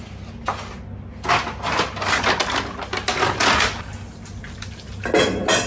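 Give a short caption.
Kitchen handling sounds on a countertop.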